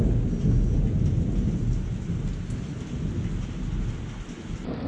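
Thunder rumbling with steady rain falling. The rumble eases a little about four seconds in, then swells again near the end.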